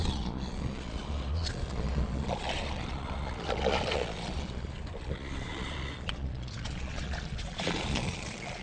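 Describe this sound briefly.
Wind buffeting the microphone and water slapping against a kayak hull, with splashing from a hooked redfish thrashing at the surface.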